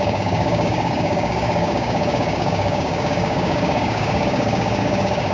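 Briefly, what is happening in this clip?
Air compressor running steadily under the hiss of a paint spray gun spraying black paint onto a motorcycle muffler.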